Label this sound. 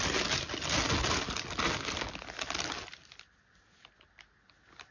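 plastic bag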